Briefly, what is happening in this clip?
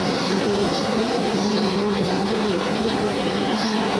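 Strong wind rushing steadily.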